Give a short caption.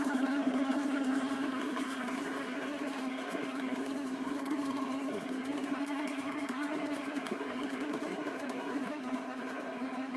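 Two LGB F7 G-scale model diesel locomotives running with a freight train.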